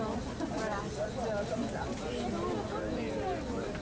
l'isle sur la sorgue, quai rouge de l' isle, market - l'isle sur la sorgue, quai rouge de l'isle, market
On the weekly market at L'Isle Sur la Sorgue nearby one of the Sorgue river channels. Market stands and vistors passing by on the narrow road.
international village scapes - topographic field recordings and social ambiences